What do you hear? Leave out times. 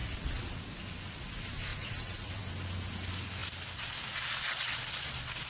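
Irrigation zone running with MP rotator multi-stream rotary nozzles: a steady hiss of water streams spraying over lawn and plants, louder and more crackly in spells.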